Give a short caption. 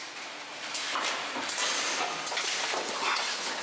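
Thermoform fill seal packaging machine running.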